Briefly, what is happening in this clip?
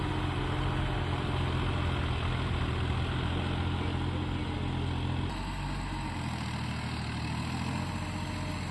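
Massey Ferguson 4WD tractor's diesel engine running steadily under load while it drives a rotary tiller through wet, muddy field soil.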